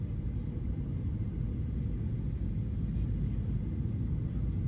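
Steady low rumble inside the cabin of a Boeing 737-800 with CFM56-7B engines, with a few faint clicks.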